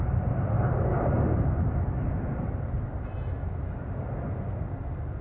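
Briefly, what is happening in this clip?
Boeing 777-300ER's twin GE90 jet engines at takeoff thrust during the takeoff roll: a deep, steady rumble that fades as the airliner rolls away down the runway.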